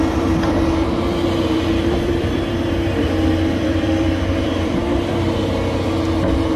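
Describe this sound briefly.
Doosan crawler excavator working a rock face with a hydraulic breaker.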